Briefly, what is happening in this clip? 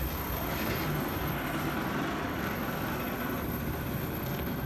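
Container freight train's wagons rolling past at close range: steady wheel-on-rail noise that goes on without a break.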